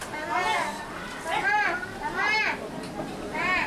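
Repeated short, high-pitched calls from a voice, each rising then falling in pitch, about one a second.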